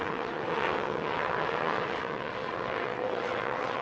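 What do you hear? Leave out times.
Road vehicle noise.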